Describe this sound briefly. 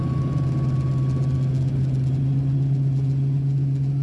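Cabin noise of a Boeing 737-800 rolling out on the runway after landing, spoilers up: a loud, steady rumble of the CFM56 engines and the wheels on the runway.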